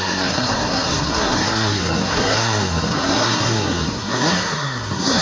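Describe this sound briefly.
Duke axial engine, a valveless five-cylinder design, running and being revved up and down again and again.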